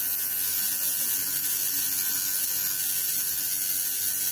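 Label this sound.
tattoo machine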